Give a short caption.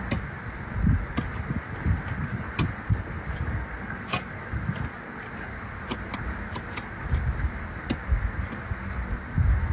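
Outdoor background.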